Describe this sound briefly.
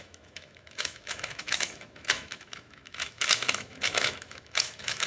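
Stickerless plastic 3×3 speed cube being turned fast by hand in a timed solve: rapid runs of clicking layer turns, broken by a few short pauses.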